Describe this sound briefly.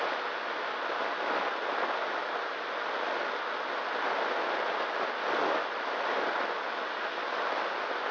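Nano Talon FPV plane's electric motor and propeller in flight, heard through its onboard camera.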